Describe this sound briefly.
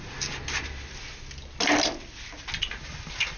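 Wine being handled and tasted from glasses: liquid pouring, dripping and sipping, with small knocks of glass and bottle, as scattered short sounds over a quiet cellar, a few of them louder.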